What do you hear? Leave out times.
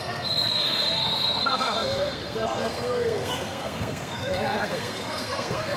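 Basketball game sounds in a large gym: a basketball bouncing on the hardwood floor and indistinct voices of players and spectators, with a few short high squeaks of sneakers on the court.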